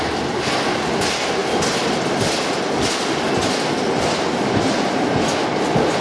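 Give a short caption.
A long freight train of car-carrier wagons rolling past, the wheels clacking over rail joints.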